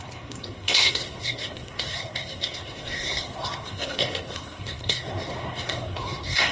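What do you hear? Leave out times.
A metal spatula stirs and scrapes in an aluminium wok while scrambled eggs and chopped greens fry in oil, with a few sharp clinks of the spatula on the pan.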